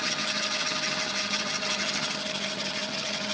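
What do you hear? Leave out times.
LM1450C universal milling machine running, its motor and gear drive giving a steady mechanical hum with two held tones, one middle and one low.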